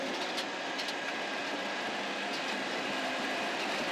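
Mitsubishi Lancer Evolution 6 rally car's turbocharged four-cylinder engine running flat out at steady high revs, heard from inside the cabin. Gravel and tyre noise from the loose road surface rides under it.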